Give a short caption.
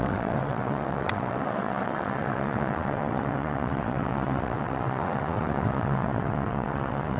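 Distant jet noise from a climbing Airbus A380's four engines.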